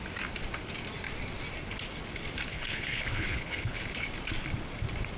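Mountain bikes rolling over a dirt forest trail: faint tyre noise on soil and leaves with scattered clicks and rattles from the bikes over bumps, a little louder midway as a rider passes close by.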